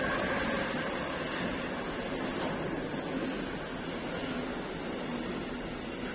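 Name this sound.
freight train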